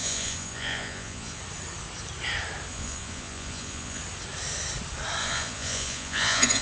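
A large knife cutting and peeling the skin off a firm red fruit in short scraping strokes, with a louder scrape ending in a sharp click near the end.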